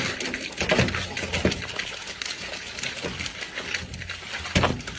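A man noisily biting and chomping into a whole watermelon, a dense run of crunching and tearing sounds with sharper cracks about a second in and near the end.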